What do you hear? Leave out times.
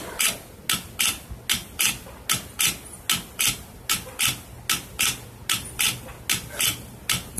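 Valtek LPG injector solenoids on a rail clicking open and shut as an Arduino pulses them 300 ms open and 300 ms closed.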